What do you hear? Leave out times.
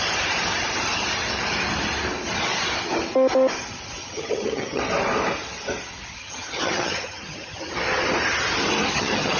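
High-pressure spray wand at a self-serve car wash hissing as it blasts water over a foam-covered car.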